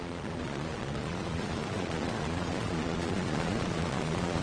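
Relativity Space Terran 1 rocket's nine methane-fuelled Aeon first-stage engines at liftoff: a steady crackling rumble of rocket exhaust that slowly grows louder as the rocket climbs off the pad.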